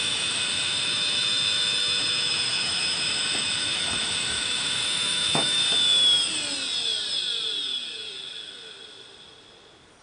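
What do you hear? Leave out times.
Opened hard disk drive with its cover off, the platter spinning at speed: a steady high-pitched whine with a few faint clicks.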